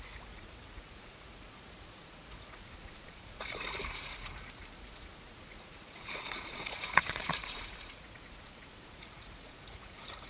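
Water sloshing and splashing close to a kayak, heard from just above the surface. There are two louder bursts of splashing, about three and a half and six and a half seconds in, and a sharp click during the second one.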